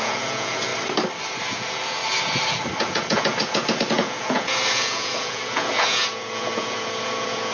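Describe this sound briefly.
Workshop handling of wooden chair parts: scattered knocks and clatters as wooden pieces are set down and fitted together, with fast runs of rattling clicks in places, over a steady background hum.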